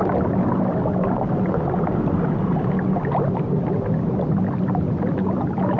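Water heard from below the surface: a steady, muffled low rumble of churning sea water, with small ticks of bubbles scattered through it.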